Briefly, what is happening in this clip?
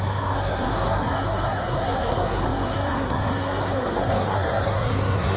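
Antonov An-22's four turboprop engines with contra-rotating propellers running loud during its landing roll on a dirt strip.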